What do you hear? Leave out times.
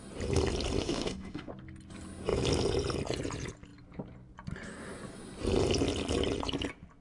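Someone drinking from a water fountain.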